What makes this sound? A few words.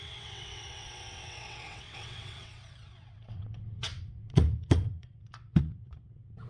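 press tool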